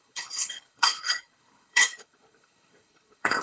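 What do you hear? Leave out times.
A spoon knocking and scraping against the side of a large aluminium cooking pot as soup is stirred.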